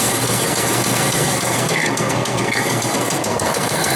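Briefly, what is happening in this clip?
South Bend 10-inch Heavy lathe running at about 1400 RPM while a hand-fed round-nose tool takes a taper cut on a bar in the chuck: a steady, even machine noise.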